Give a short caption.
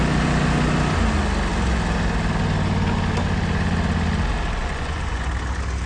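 Engine running at steady, held revs while towing a stuck mower out on a strap.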